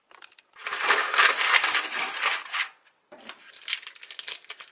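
Clear plastic food packaging being torn open and crinkled by hand: a loud stretch of crackling for about two seconds, then a quieter run of crinkling.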